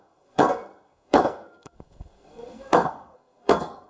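Semi-automatic pistol shots: four shots in two pairs, the shots in each pair about three-quarters of a second apart, with a pause of about a second and a half between the pairs.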